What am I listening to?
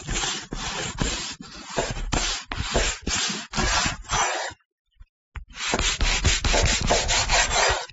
Sound effects > Objects / House appliances
A knife slicing through bread at different three different speeds. Recorded with Zoom H6 and SGH-6 Shotgun mic capsule.